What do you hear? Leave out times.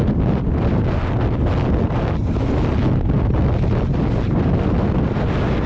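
Loud, steady wind buffeting the microphone on a Yamaha WaveRunner jet ski under way. The watercraft's engine hum comes through as a steady tone in two stretches.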